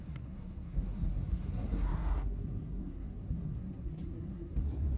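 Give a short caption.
Road noise heard from inside a moving car: a steady low rumble of engine and tyres.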